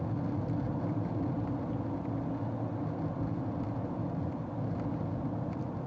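Steady engine and tyre noise of a car driving along a road, with a few faint clicks.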